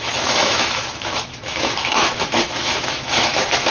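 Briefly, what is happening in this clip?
Clear plastic wrapping crinkling and crackling as it is handled and pulled off a portable cassette recorder.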